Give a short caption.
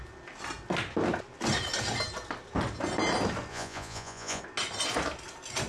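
Concrete cinder blocks of an old chimney base being broken apart with a steel bar: repeated sharp knocks and cracks, with chunks of masonry clinking and falling.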